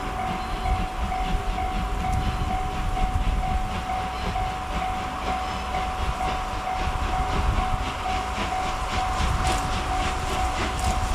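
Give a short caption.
Steam locomotive C58 239 working hard up a steep grade, its exhaust beating in a steady rhythm of chuffs over a low rumble.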